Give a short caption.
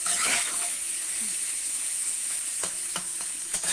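Tofu strips sizzling steadily in hot oil in a wok while a metal spatula scrapes and turns them in several short strokes.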